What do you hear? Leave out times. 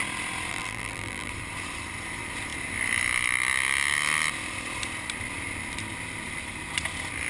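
Honda CRF250X dirt bike's single-cylinder four-stroke engine running on the trail, its pitch rising and falling with the throttle, with a few sharp knocks along the way.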